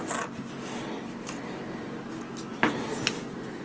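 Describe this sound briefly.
Small handling noises from painting a plastic miniature by hand: about six short clicks and rubbing scrapes as the figure is turned in the fingers and worked with a fine brush, over a steady low hum.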